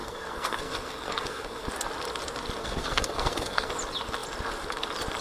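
Bicycle rolling over a rough dirt singletrack, heard from a handlebar-mounted camera: tyre rumble with a constant clatter of small knocks and rattles as the bike jolts over the bumps.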